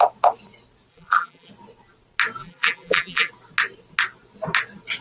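Clicks of fingers typing a password on an iPad Pro's on-screen keyboard: a quick run of about five keystrokes, a single one, then a slower string of about eight more.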